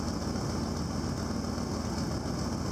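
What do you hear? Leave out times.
Ford Super Duty pickup's gasoline engine idling steadily with the hood open, running on newly fitted coils and spark plugs.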